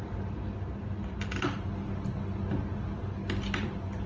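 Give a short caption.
A few light clicks and knocks.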